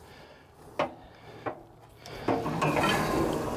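Steel cattle-handling alley knocking twice as a calf moves through it, then a longer metallic scraping rattle from about two and a half seconds in.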